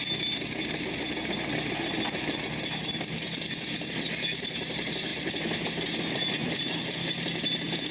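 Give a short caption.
Excavator at work on road repairs: its diesel engine running under a steady, loud mechanical noise from the work.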